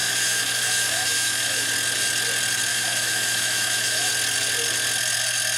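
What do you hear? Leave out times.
PM-25MV CNC milling machine running.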